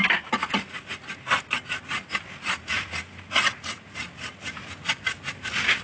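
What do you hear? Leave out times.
Light scattered taps and clicks of tiling work.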